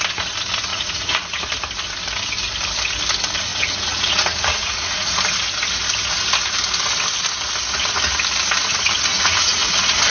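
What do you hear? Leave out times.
Pieces of Asian sea bass (barramundi) sizzling in hot oil in a frying pan, a steady hiss with scattered sharp crackles. The fish is being given a quick shallow fry to firm the flesh.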